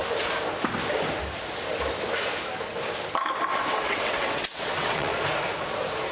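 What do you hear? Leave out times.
Tenpin bowling alley din: balls rolling and pins clattering on many lanes, with a crowd chattering.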